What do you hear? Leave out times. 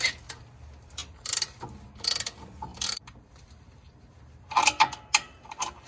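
Hand tools clicking and clanking on metal while a V-belt is fitted over the pulleys and a wrench works the alternator bracket bolt. The sharp metallic clicks come in irregular clusters.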